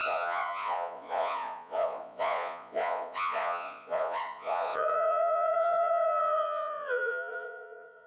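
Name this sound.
wolf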